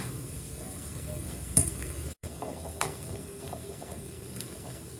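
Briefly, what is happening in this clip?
Metal spatula stirring and scraping instant noodles in water in a steel kadai.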